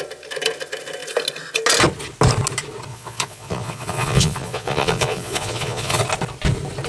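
Irregular small clicks, taps and scrapes of a screwdriver and fingers on a metal bracket as a ground wire is fitted under a retaining screw, with one sharper knock about two and a half seconds in.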